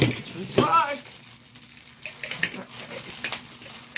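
Hands handling a metal collectible soda can and packaging: a dull knock just after the start, then scattered light clicks and rustles. A brief vocal sound comes about a second in.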